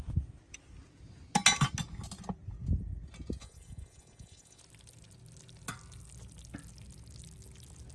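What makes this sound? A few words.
Dutch oven lid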